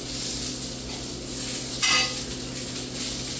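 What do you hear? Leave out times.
Bacon sizzling in a frying pan, with a spatula clinking and scraping against the pan.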